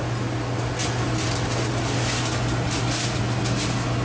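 Tissue paper rustling and a cardboard shoebox being handled in light, irregular crinkles, starting about a second in, over a steady low hum.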